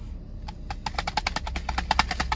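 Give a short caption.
Close-up eating sounds.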